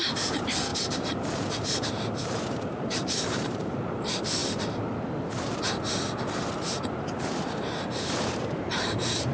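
Blizzard wind blowing steadily, with a run of short, hissy sounds about every half second.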